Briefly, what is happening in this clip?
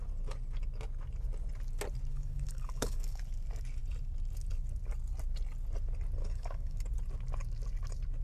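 Close-miked chewing and biting of a pulled pork sandwich on a soft bun topped with french fries, with many small wet clicks and soft crunches as the food is worked over. A steady low hum runs underneath.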